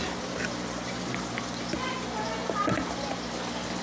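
A spoon and fork clicking against a plate a few times, with a louder cluster of clinks just before three seconds in, over a steady background hiss.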